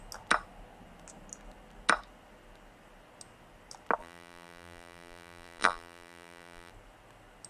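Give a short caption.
Chess.com's online move and capture sounds.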